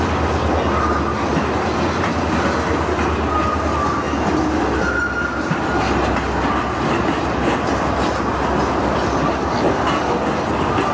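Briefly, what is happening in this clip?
A freight train of tank cars rolling past at close range: a steady rumble of steel wheels on the rails, with short high squeals from the wheels now and then.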